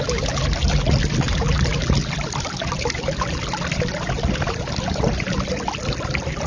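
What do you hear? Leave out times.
Stormwater surging up under pressure out of two ports at the top of a dry well into a shallow stone-lined pool, a steady sound of running, bubbling water.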